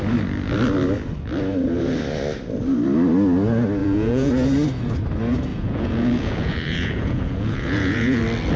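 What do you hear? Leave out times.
Dirt bike engine ridden hard off-road, revving up and dropping back again and again as the rider works the throttle and gears.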